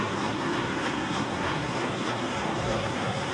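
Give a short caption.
Tractor running steadily while pulling a Lewis Brothers windrower that churns and throws chicken litter into a windrow: a constant mechanical drone with a few faint steady tones.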